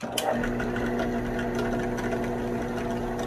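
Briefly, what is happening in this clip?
Two light knocks.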